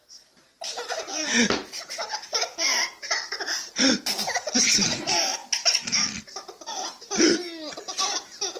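A young child laughing and giggling in repeated bursts, beginning about a second in after one short burst near the start.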